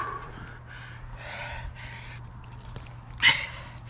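A climber breathing hard through a mantle move: a string of short, forceful exhales and gasps, the sharpest about three seconds in.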